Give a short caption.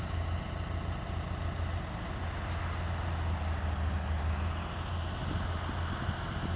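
JLG 400S telescopic boom lift's engine running steadily while the boom is raised, with a constant low hum throughout.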